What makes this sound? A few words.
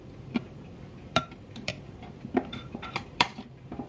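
spoon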